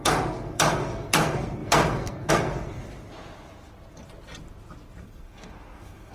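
Six hammer blows on metal about half a second apart, each ringing briefly, knocking loose the truck's steering shaft joint to disconnect it.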